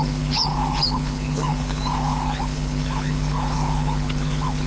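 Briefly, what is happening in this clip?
Red-billed hornbill calling.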